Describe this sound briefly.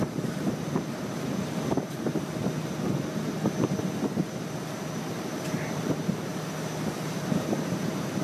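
Boat engine running steadily under way, a loud even drone with a steady hum over rushing noise.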